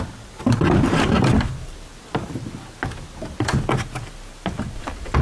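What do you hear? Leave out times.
Wooden knocks and thuds as a man climbs and stands on a homemade wooden stepladder on a plank deck.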